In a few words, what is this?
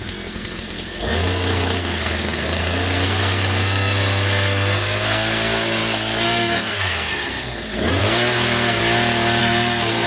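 pole chainsaw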